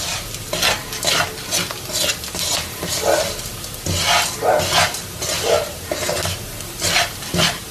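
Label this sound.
stirring rice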